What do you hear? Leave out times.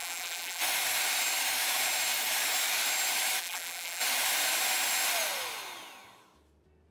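Electric hand mixer whipping egg whites at high speed: a loud, steady whirr that starts suddenly.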